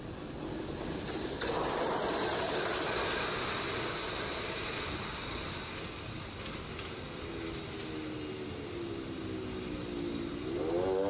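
CC 206 diesel-electric locomotive hauling a container train, its engine drone coming in and rising in pitch and loudness near the end as it powers up on approach. A brief loud rush of noise comes about one and a half seconds in.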